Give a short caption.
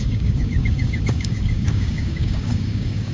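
Outdoor garden ambience.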